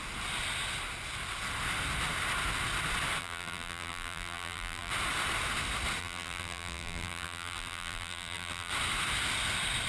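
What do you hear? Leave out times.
Wind buffeting a head-mounted GoPro and the rushing hiss of water as a kiteboard rides over choppy sea.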